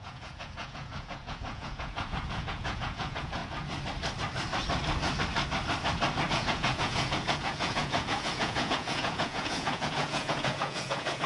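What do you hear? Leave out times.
Victorian Railways K class 2-8-0 steam locomotive working hard on approach.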